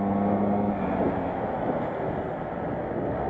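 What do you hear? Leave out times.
Vespa 125 Super's two-stroke single-cylinder engine, heard from on board the moving scooter: its note climbs steadily in pitch, drops back and climbs again, over and over.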